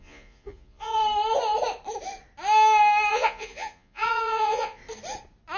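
A toddler crying: a run of drawn-out, steady-pitched wails, each about a second long, with short breaks between them. There are four wails, the last one starting near the end.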